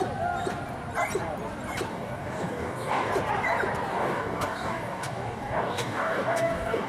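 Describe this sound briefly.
A dog barking and yipping repeatedly in short, sharp calls, with people's voices mixed in.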